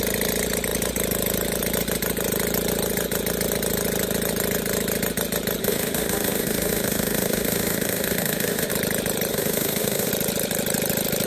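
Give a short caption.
Roto Motor 85cc flat-twin four-stroke gas engine running on a test stand, turning a propeller at a steady speed.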